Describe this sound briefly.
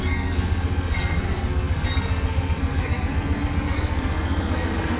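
Amtrak diesel passenger train approaching and passing through a grade crossing.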